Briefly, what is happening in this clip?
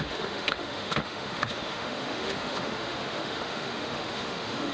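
Wooden pole ramming loose soil around the base of a wooden post to tamp it firm.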